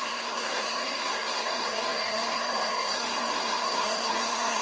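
Heat gun running steadily, blowing hot air: an even rush of air over a constant motor hum. It is being used to heat and pre-shrink wrinkled vinyl wrap film.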